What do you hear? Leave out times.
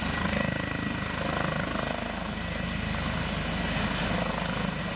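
Airbus H145 twin-turbine helicopter with a Fenestron ducted tail rotor hovering low: steady loud rotor beat and turbine noise, with a thin steady whine above it.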